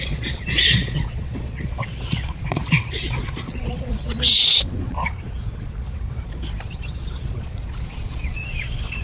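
Outdoor scrub ambience with small birds chirping in short falling notes, scattered clicks and rustles, and one loud, harsh half-second burst about four and a half seconds in.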